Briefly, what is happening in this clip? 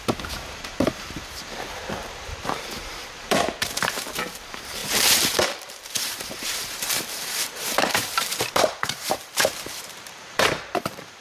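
An axe splitting firewood rounds on a chopping block.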